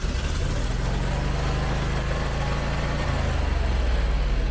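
Generac 14 kW air-cooled standby generator's engine running loud and steady just after starting, heard with the enclosure lid open; its note shifts slightly about three seconds in.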